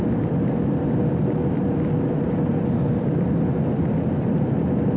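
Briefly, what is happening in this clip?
Cabin noise of an Airbus A321 on final approach: a loud, steady roar of the jet engines and the air rushing past the fuselage and the extended wing, with a steady hum running through it.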